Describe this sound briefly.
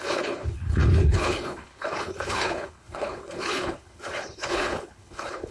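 Cow being milked by hand.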